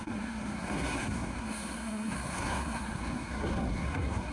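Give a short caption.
Mack LEU garbage truck with a McNeilus Autoreach side-loading arm, its diesel engine running steadily.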